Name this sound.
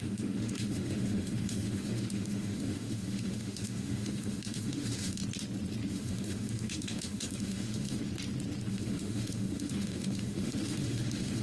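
crackling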